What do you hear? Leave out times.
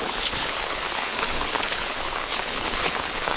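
Steady rain falling on leaves and ground, with many sharp close drop ticks scattered through it.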